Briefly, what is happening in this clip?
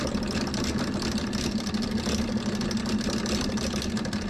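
Drill press running, a large boring bit cutting a hole into a round jatoba mallet head clamped in a vise. A steady motor hum sits under the cutting noise, and the cutting noise shifts several times as the bit works.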